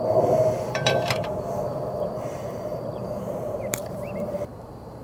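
An RJ45 crimp tool being worked on the end of a Cat5e cable: a quick cluster of light clicks and rattle about a second in and a single click near three and a half seconds in, over a steady outdoor hum that drops away about four and a half seconds in.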